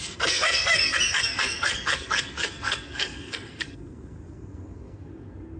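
High-pitched laughter, a rapid string of 'ha-ha' syllables about four a second that fades over roughly three seconds and cuts off abruptly.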